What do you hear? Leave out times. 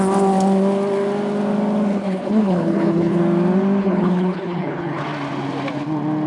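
Rally car engines revving hard on a gravel stage, climbing in pitch and dropping at gear changes as successive cars accelerate past and away.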